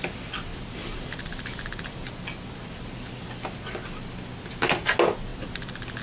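Forks clicking and scraping against dinner plates as two people eat, faint small clicks with a sharper clink about five seconds in.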